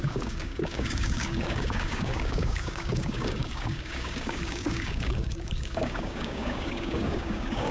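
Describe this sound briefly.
Wind buffeting the microphone and water splashing and knocking against a jetski hull on open ocean, with many irregular knocks and a faint hum that comes and goes.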